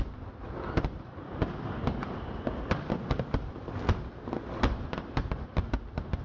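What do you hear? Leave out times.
Fireworks display: a dense barrage of shell bursts, many sharp bangs in quick succession over continuous crackling.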